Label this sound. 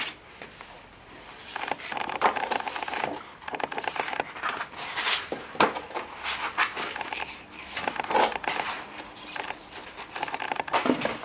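paper rustling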